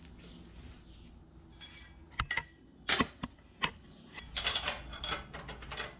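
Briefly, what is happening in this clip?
Steel combination wrench clinking on a minibike's rear axle nut as the nut is worked loose: a run of light metallic clicks and knocks.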